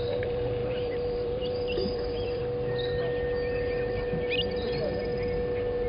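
Outdoor bush ambience at a waterhole: scattered short bird chirps and calls over a few steady, unchanging droning tones, with a higher steady tone joining about three seconds in.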